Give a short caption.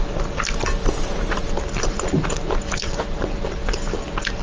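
Close-up chewing and biting of cheese-filled dumpling balls: rapid, irregular wet mouth clicks and smacks with some crunch, under a faint steady hum.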